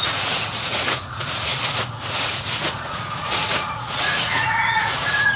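Thin plastic bag of duck feed being handled and opened by hand, crinkling in irregular bursts. Faint bird chirps in the background.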